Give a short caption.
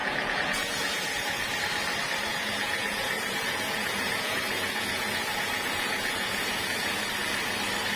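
Sawmill machinery running steadily while sawing a teak log: a constant mechanical noise with a high whine.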